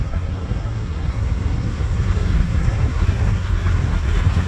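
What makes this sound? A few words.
motorcycle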